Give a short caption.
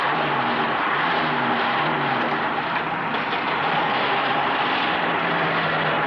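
Steady running noise of a moving vehicle heard from inside its cab while being driven.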